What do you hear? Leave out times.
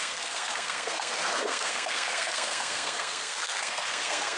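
Lake water lapping gently against a small boat's hull: a steady soft wash with small splashes now and then.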